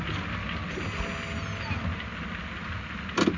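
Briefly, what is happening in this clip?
ROPA Maus 5 sugar beet cleaning loader at work: its diesel engine drones steadily.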